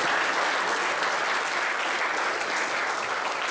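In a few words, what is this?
applause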